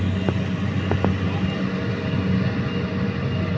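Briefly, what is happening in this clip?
Rice combine harvester running steadily as it harvests, a constant low engine hum under the noise of its working machinery.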